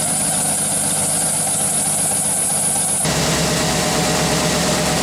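Cadillac Escalade ESV's 6.2-litre Vortec V8 idling steadily. From about a third of half a second in to nearly three and a half seconds in, the sound changes abruptly, with a steady high whine over the idle, then switches back just as suddenly.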